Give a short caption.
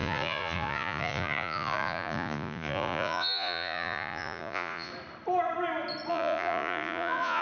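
A basketball being dribbled on a hardwood gym floor, with voices calling out and echoing in the large gym.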